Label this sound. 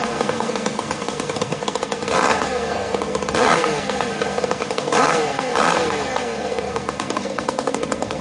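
chainsaw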